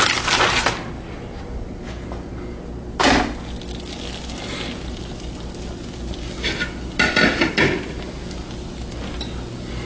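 Kitchen handling sounds: a plastic bag of flour tortillas rustling briefly at the start, then one sharp knock about two and a half seconds in and a short run of clatters around seven to eight seconds as a tortilla is laid on a black nonstick griddle pan (comal) on the stove.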